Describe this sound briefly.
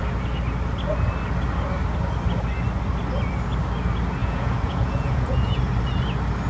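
Outdoor garden ambience: a steady low background rumble with many short, high bird chirps scattered throughout.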